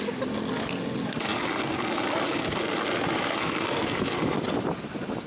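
Skateboard wheels rolling over rough asphalt: a steady rolling noise with a few light clicks.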